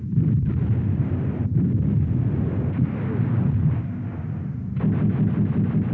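Anti-aircraft gunfire and shell bursts in a dense rumbling barrage, with sharp reports about a half and one and a half seconds in. From about five seconds in, rapid, evenly spaced automatic fire.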